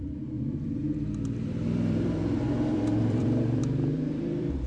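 Motorcycle engine riding past, revving as it accelerates: it builds to its loudest about three to four seconds in, then falls off sharply near the end.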